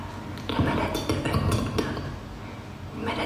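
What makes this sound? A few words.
whispering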